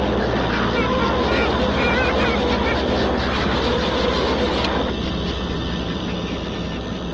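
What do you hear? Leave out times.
Dense layered horror-film sound collage: a steady low drone under overlapping, warbling voice-like sounds with no clear words.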